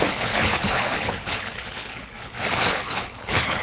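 Packaging being handled and unwrapped, rustling and crinkling, with short pauses.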